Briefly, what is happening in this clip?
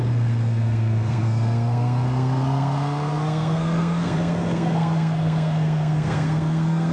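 Honda CB650R's inline-four engine running at high revs on the road.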